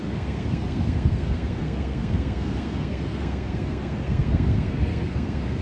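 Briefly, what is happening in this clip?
Wind buffeting the microphone in gusts over the steady wash of ocean surf breaking on a beach.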